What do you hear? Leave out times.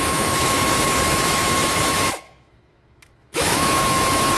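Pneumatic wrench spinning out the camshaft bearing-cap bolts.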